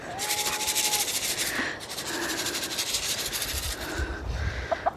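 Dry rustling, rasping noise in two long stretches, one after the other, with a single short bird call near the start and a few brief chirps from the poultry near the end.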